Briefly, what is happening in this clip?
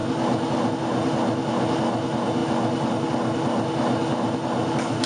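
Whizbang chicken plucker running empty: its chain-driven, 195 RPM plucker tub and motor give a steady tone over a dense rush.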